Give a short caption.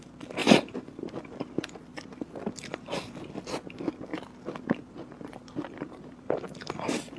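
Close-up eating of an Oreo cream cake: wet chewing and smacking, with irregular crunches of Oreo cookie and sharp mouth clicks throughout. A faint steady hum sits underneath.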